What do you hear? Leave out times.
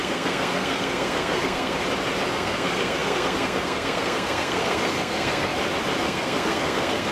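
Towel weaving looms running together in a weaving hall.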